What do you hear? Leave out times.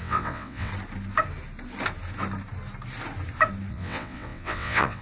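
Wooden treadle loom knocking and clacking as it is worked by hand.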